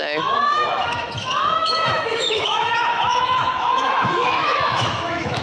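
A basketball dribbled on a hardwood court during live play, with players' voices calling out and high-pitched shoe squeaks on the floor.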